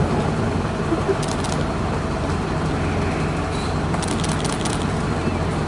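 Military truck engine idling steadily, with two short runs of light clicking and rattling, about one and a half seconds in and again around four to five seconds in.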